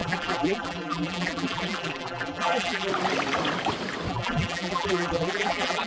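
A dense shoal of fish feeding on bread at the water surface, a continuous crackle of many small splashes and slaps.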